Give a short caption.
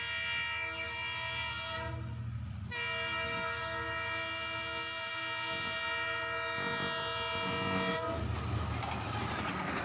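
A railway locomotive's chord air horn sounds three long blasts.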